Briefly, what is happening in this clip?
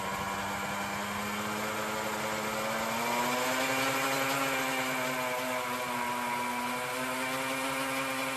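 Suzuki RGV Gamma 500 Grand Prix racer's V4 two-stroke engine idling on its stand, its revs wavering slowly.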